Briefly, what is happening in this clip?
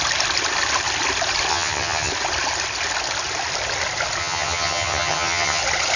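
Flash-flood water flowing through and over a rock gabion check dam: a steady rush of running water.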